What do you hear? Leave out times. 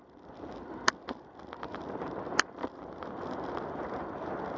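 Bicycle rolling along a trail.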